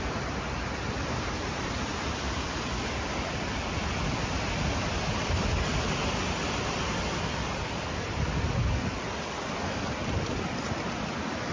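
Steady outdoor background hiss with no distinct source, broken by a few low rumbles from wind on the microphone.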